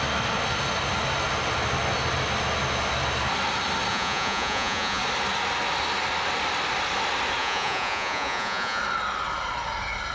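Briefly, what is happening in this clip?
Corded circular saw ripping a long cut through double-faced laminated marine plywood, the motor's whine and the blade's cutting noise running steadily.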